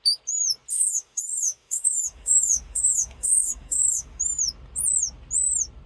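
Homemade mouth-blown squirrel call: a quick, even series of high whistled chirps, each rising and falling in pitch, about three a second, starting about half a second in.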